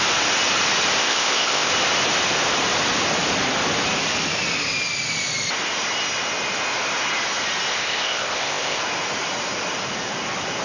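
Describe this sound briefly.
F-35B's jet engine running as the jet hovers and settles in a vertical landing: a steady rush of jet noise with a high whine that slides down in pitch a couple of times.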